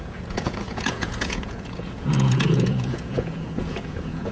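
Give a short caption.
A cat at play with a sparkle ball: scattered quick clicks and scuffs.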